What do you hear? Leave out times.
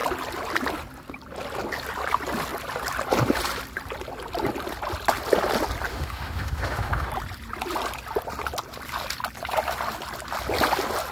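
Irregular splashing and sloshing of shallow muddy water as hands grab at fish and the fish struggle in it.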